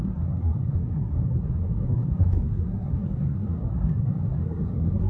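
Steady low rumble of a car driving along a town road: engine and tyre noise as heard from the moving car.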